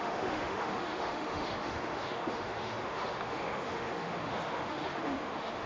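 Small songbirds chirping, short high calls about twice a second, over the soft steady rush of a stream.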